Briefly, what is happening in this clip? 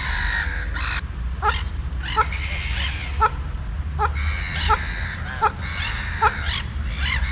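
Domestic white geese honking repeatedly, many short calls one after another, over a steady low rumble.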